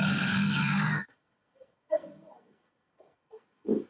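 Video-call audio glitch: a loud, harsh, distorted burst about a second long, then a few faint short noises and a click.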